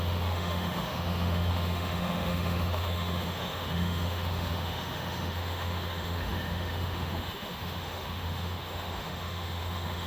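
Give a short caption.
Kubota DC-70 Plus combine harvester's diesel engine running steadily while the machine cuts and threshes rice, a constant low drone with mechanical noise over it.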